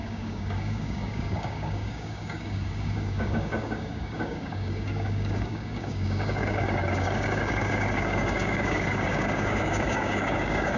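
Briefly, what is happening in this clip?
Mecalac 714MC tracked excavator's diesel engine running steadily while the hydraulic arm and bucket move.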